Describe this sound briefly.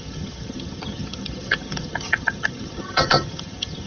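Scattered small clicks and crackles.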